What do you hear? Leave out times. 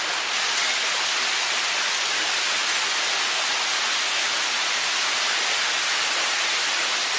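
A steady rushing hiss throughout, with three faint knife taps on a wooden cutting board as a raw greenling fillet is sliced for sashimi.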